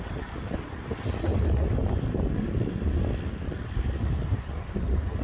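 Wind buffeting a moving microphone: an uneven, gusty low rumble that grows louder about a second in.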